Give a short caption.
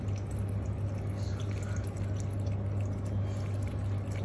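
A cat lapping water from an aquarium, many small irregular wet ticks, over the water trickling from the tank's filter outflow and the filter's steady low hum.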